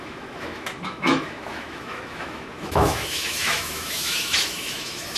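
A few light clicks, a sharp knock about two and a half seconds in, then a tap running water into a sink in a steady hiss.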